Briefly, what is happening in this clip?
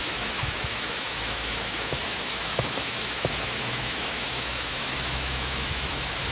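Steady rushing of flowing water from the stream and falls, an even hiss with no break.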